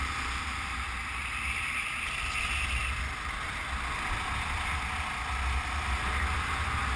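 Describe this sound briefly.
Racing kart engine running at speed, with wind rumbling on the microphone.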